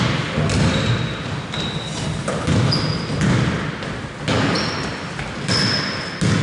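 Basketball bouncing on an indoor court during play, about once a second, with several short high squeaks of players' shoes.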